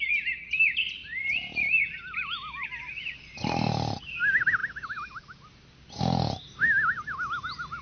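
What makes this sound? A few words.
cow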